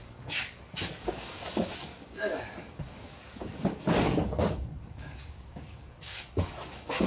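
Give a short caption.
Cardboard freight boxes being unloaded by hand inside a truck trailer, knocking and thudding as they are set down onto the unloading ramp. Several sharp knocks.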